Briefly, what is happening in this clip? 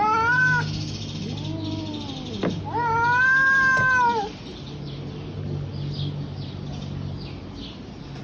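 Two cats yowling in a territorial standoff: three long, wavering caterwauls.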